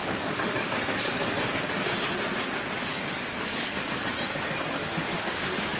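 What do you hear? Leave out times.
Freight train of boxcars and flatcars rolling past at close range: a steady rumble of the cars with the wheels clicking over rail joints.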